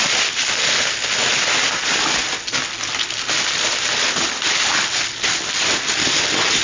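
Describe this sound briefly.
Plastic bubble wrap being handled and peeled off a vinyl record album by hand: a continuous crinkling and rustling with irregular louder surges.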